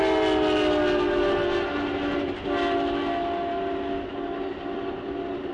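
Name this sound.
train horn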